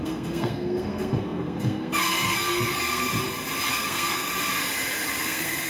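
South Western Railway Class 455 electric train pulling out along the platform. Its wheels click and knock over the rail joints over a low steady whine. About one and a half seconds in, a loud hiss with a high whine sets in suddenly and continues.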